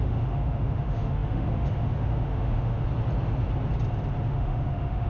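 Semi truck driving at about 50 mph through a road tunnel, heard from inside the cab: a steady, loud low rumble of engine and tyres.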